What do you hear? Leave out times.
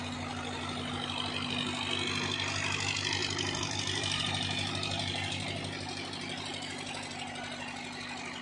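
Old Belarus tractor diesel engine running steadily at a constant speed under load, driving a belt-driven flour mill (chakki) that grinds alongside it.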